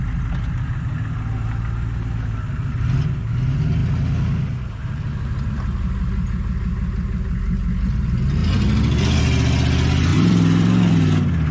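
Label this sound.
diesel engine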